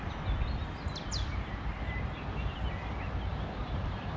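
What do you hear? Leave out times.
Birds giving short, high sweeping calls now and then over a steady low rumble.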